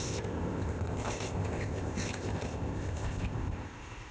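Handling noise from a new oxygen sensor being taken out of its cardboard box: a string of short scrapes and clicks over a low rumble, easing off near the end.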